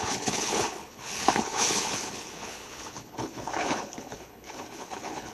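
A USPS Priority Mail mailer being handled and turned over: irregular paper rustling and crinkling, with several light taps and clicks along the way.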